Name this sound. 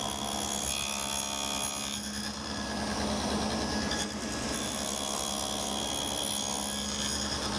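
table saw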